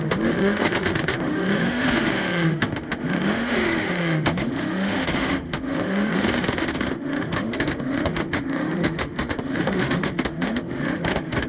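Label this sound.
car exhaust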